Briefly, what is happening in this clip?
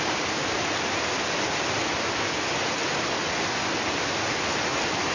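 Heavy monsoon rain falling steadily, a dense, even hiss.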